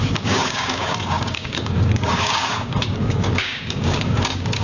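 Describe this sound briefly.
Plastic display bezel of a laptop being unsnapped from its back cover: a dense, continuous crackle of snapping clips and flexing plastic.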